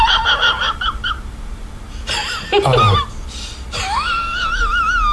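High-pitched, warbling vocal squeals with a wavering pitch in three runs, the longest near the end, from the film clip's soundtrack.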